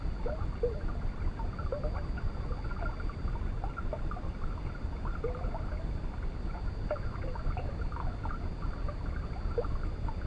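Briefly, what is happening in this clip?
Night forest ambience picked up by a trail camera: a steady low rush with many short scattered blips, like water trickling or small frogs calling.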